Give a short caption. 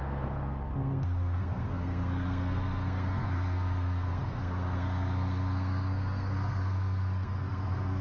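Turbocharged Infiniti G35's VQ35DE V6 heard from inside the cabin while driving on the freeway: a steady engine drone, its pitch shifting a few times.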